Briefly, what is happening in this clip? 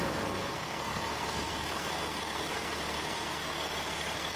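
A 2009 Hino J08E-TV 7.7-litre turbo diesel engine idles steadily.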